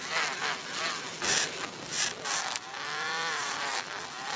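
Small electric motor of a toy tractor whining steadily as it drives a sanding disc through a string belt, its pitch wavering in the middle. A small sickle blade is held against the spinning disc and scrapes in several short grinding bursts.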